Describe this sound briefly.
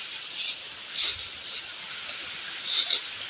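Dry twigs and leaf litter snapping and crackling at irregular intervals, a dozen or so sharp cracks, over a steady high hiss.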